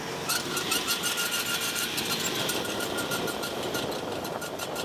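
A motor running steadily with a rapid, even clatter, joined a little under half a second in by a steady high whine, during the recovery of a 4x4 stuck in mud.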